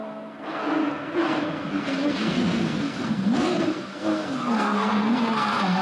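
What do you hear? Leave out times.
Rally car engines at full throttle on a stage, revs climbing and dropping sharply with quick gear changes. A Peugeot 306 rally car approaches hard.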